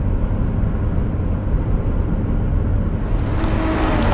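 Steady low rumble of a 1979 Mercedes-Benz 300SD's five-cylinder turbodiesel and tyres on a wet road, heard from inside the cabin while driving. About three seconds in, a brighter crackling sound with sharp ticks and a falling tone comes in over it.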